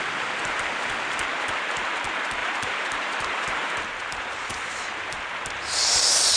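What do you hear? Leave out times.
Steady rushing of a stream flowing under a footbridge, an even wash of water noise.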